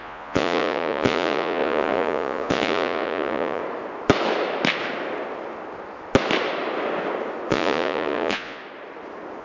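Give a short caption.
A 16-shot consumer firework cake firing shot after shot.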